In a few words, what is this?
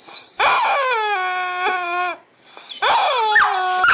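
squeaky toy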